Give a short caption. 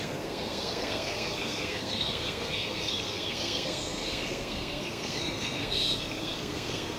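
Forest ambience: many birds chirping and calling together in a steady, dense chorus.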